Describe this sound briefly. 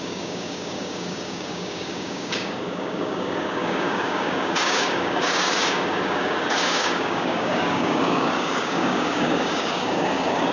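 Oxy-fuel gas torch flame burning with a steady, rushing hiss.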